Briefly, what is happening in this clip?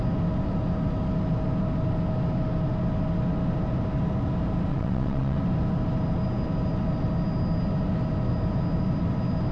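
Helicopter in flight: loud, steady rotor and turbine engine noise, a strong low rumble with several constant whining tones above it.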